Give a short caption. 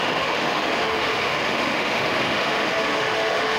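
Toyota Corolla 1.8-litre four-cylinder engine idling steadily with the air conditioning running, a faint whine riding over it that drifts slightly in pitch.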